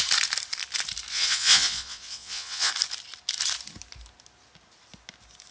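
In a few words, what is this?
card pack wrapper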